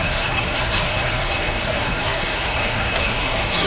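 Steady meeting-room background noise: a low rumble and hiss with a constant hum, as from ventilation, with a faint brief hiss about a second in.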